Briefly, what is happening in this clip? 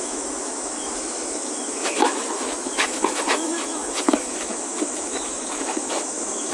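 Tennis rally.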